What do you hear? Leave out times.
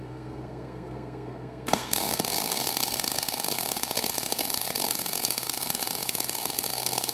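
A steady low hum.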